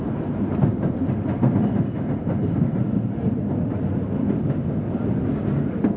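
Sakaisuji Line 66 series subway train heard from inside the car while running through a tunnel: a steady rumble of wheels on rail, with sharp clicks from the wheels passing rail joints about half a second in and again near the end.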